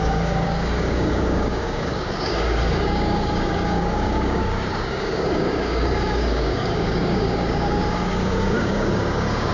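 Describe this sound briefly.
Go-kart running at speed.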